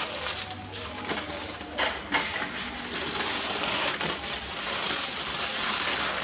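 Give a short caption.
Aluminium foil wrap crinkling and crackling as it is pulled open and peeled off meat on a rotisserie skewer, with many sharp crackles.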